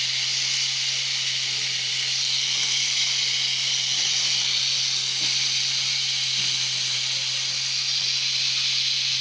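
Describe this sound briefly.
Pen-style rotary tattoo machine running steadily as it shades into skin: a constant low hum under a steady hiss.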